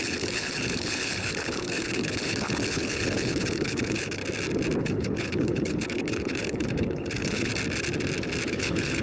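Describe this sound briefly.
Wind rushing over a bicycle-mounted camera's microphone, with the rumble of bicycle tyres rolling on a tarmac road: a loud, steady noise.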